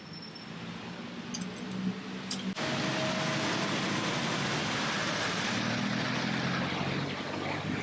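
Road traffic noise: a steady rush of passing cars and engines, which jumps abruptly louder a little under three seconds in.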